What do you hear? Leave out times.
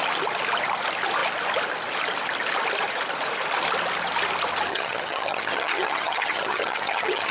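Small waterfall running steadily, an even rush of splashing and trickling water. Faint low tones come and go underneath.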